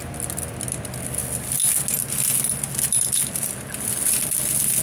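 Pieces of jewelry clinking and rattling as they are handled, with scattered small clicks and two sharper clacks, about two and three seconds in.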